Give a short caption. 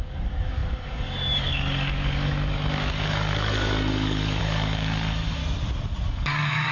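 PAL-V One flying car driving along a road, its engine running steadily.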